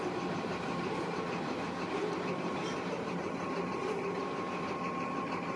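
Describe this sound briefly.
NSW TrainLink XPT diesel power car standing at the platform with its engine running steadily, a constant machine drone with a high steady whine over it.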